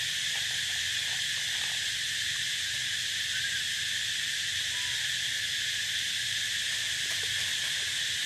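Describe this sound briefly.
Steady, high-pitched insect chorus droning without a break, over a low hum, with a few faint short sounds now and then.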